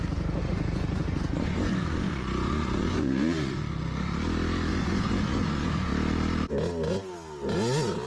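Dirt bike engine running under throttle. Its pitch swoops up and down about three seconds in and several times near the end as the throttle is worked, then the sound drops off.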